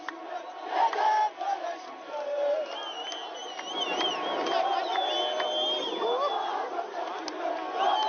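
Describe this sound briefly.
A large crowd shouting and cheering together, many voices at once.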